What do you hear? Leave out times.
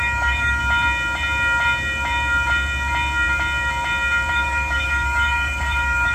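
Railroad grade-crossing bell ringing steadily with evenly repeated strikes, warning of an approaching train.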